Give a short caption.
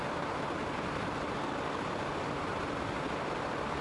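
Motor and propeller of a foam RC airplane in steady cruise, picked up by its onboard camera: a loud, even rushing noise with a steady hum at constant pitch.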